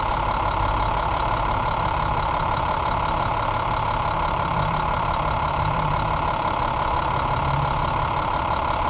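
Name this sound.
diesel engine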